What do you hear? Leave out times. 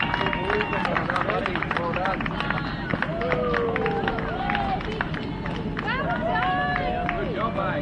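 A crowd of spectators talking and calling out, several voices overlapping, with frequent short sharp taps mixed in.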